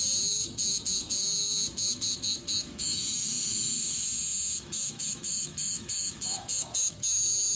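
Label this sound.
power converter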